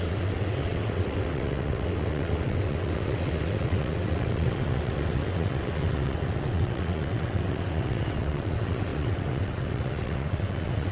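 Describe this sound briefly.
Cruise ship Le Champlain passing close by: a steady low machinery hum under a continuous rushing wash of water and wind on the microphone.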